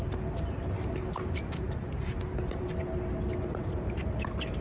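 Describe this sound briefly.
Pickleball rally.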